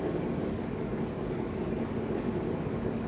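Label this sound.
diesel locomotive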